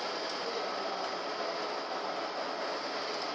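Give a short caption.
Steady workshop background noise.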